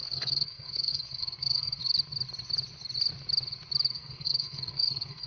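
Crickets chirping faintly and steadily, about three chirps a second, over a faint low hum.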